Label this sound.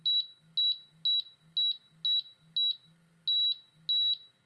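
gas detector alarm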